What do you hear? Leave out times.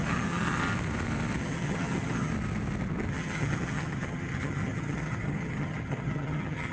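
Yamaha MT-10's crossplane inline-four engine at race-track speed, heard from on the bike. Its pitch climbs under hard acceleration and drops back as it slows for corners, several times over, with bursts of wind noise on the microphone.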